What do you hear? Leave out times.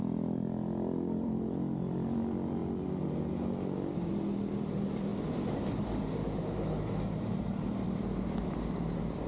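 Road traffic on a wet road in steady rain: a constant rushing noise under a low engine rumble.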